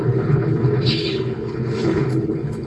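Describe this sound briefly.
Knocking on a wooden door from a film soundtrack played through a TV speaker.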